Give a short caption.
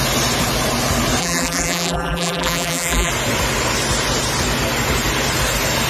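Self-propelled forage harvester running under load while chopping standing maize: a steady low engine hum under a constant rushing noise.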